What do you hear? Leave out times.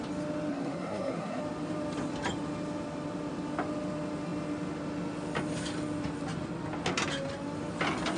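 JCB 3DX backhoe loader's diesel engine running steadily under load as the backhoe digs and loads mud, with a few sharp clanks.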